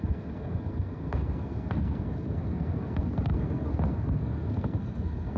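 Aerial fireworks shells bursting over water: a continuous low rumble of booms with sharp pops and crackles every half second or so.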